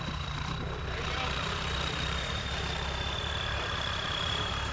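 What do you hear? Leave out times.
Cummins diesel engine running steadily.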